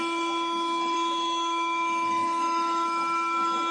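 Spindle of a Fulltek PA-3713 CNC machining center cutting solid wood with its router bit. It makes a steady whine of several held tones over the hiss of the cut.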